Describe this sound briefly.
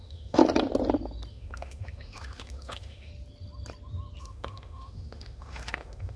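Hands sloshing and splashing in shallow muddy water while groping for snails.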